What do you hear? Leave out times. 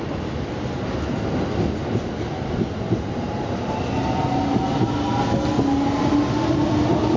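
JR East 209 series 500-subseries electric commuter train pulling away from a station platform.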